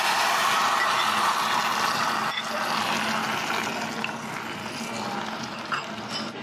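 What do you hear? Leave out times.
Hot seafood-and-vegetable sauce poured onto rice crust (okoge) in a heated stone bowl, setting off a loud sizzle.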